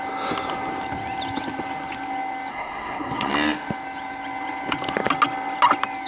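Riverside ambience with a steady hum and small high bird chirps, a short low animal call about three and a half seconds in, and a few sharp camera-shutter clicks near the end.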